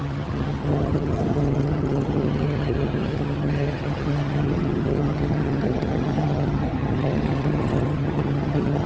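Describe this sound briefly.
Rushing, splashing water around a river-rapids raft as it passes waterfalls, with wind buffeting the microphone.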